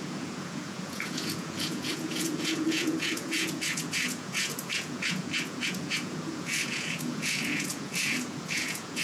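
Merkur 37C slant-bar safety razor scraping through lathered beard stubble in short, quick strokes, faint, about two or three a second, starting about a second in.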